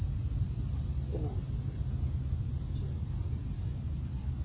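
Steady high-pitched insect chorus over a constant low rumble, with a brief faint murmured voice about one and a half seconds in.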